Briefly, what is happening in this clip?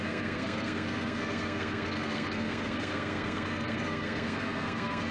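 Massey Ferguson 7180 tractor's diesel engine running at a steady working speed while pulling a 16-row planter, heard from inside the cab as a loud, even drone.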